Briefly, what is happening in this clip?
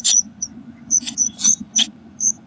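Blue tit nestlings begging in a nest box.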